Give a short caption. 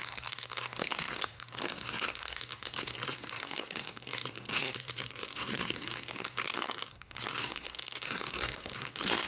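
Foil-lined plastic snack packet (Bingo Tedhe Medhe) crinkling and being torn open by hand, a dense crackling for most of the stretch.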